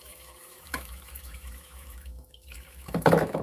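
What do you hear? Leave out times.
Toy kitchen sink faucet running a thin stream of water into the basin, with occasional plastic clicks as toy dishes and fruit are handled.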